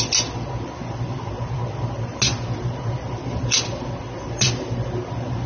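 Four sharp plastic clicks and snaps from the mechanism of a Nerf Micro Shots Fire Strike, a small pull-back blaster, as it is worked by hand, with a couple of faint clicks near the end.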